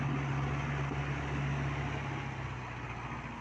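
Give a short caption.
Diesel tractor engine working under load, hauling a heavily loaded sugarcane trailer.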